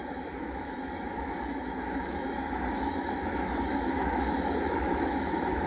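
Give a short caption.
Freight train's gravel cars rolling past on the rails: a steady rumble and wheel noise that grows gradually louder.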